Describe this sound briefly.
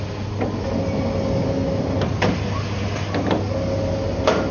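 Bakery dough machines running.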